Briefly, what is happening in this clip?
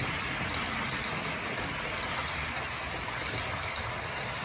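Roco model trains running on a layout: a steady whirr and rattle of small wheels and motors on the track, with faint light clicking.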